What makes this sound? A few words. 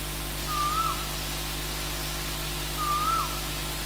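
bird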